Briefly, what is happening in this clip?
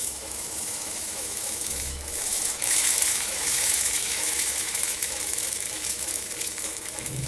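Methi dosa batter sizzling on a hot dosa griddle as it is poured and spread in circles with a ladle.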